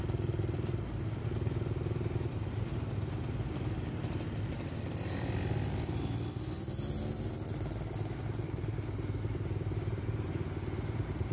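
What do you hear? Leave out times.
Steady low drone of vehicle engines on the road close behind a loaded sugarcane truck.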